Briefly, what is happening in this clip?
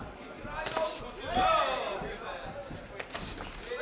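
Kickboxing strikes, gloved punches and kicks, landing as a few sharp thuds.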